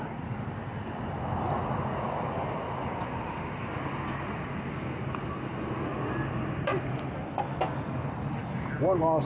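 A putter strikes a golf ball with a sharp click about six and a half seconds in, followed by two lighter knocks less than a second later, over a steady outdoor hum with road traffic. A man's voice starts just before the end.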